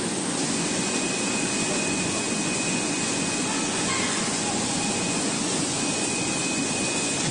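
Vegetable and fruit bubble washing machine running: air bubbling hard through the wash tank, a loud steady churning of water. A thin high steady tone runs over it and stops near the end.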